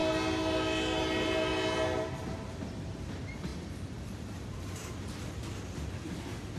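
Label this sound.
freight train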